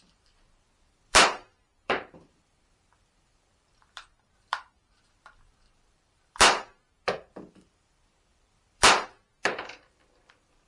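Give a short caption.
A!CTION C96 Red9 cap-firing model pistol being handled and shot: light metallic clicks and clacks of loading and working the action.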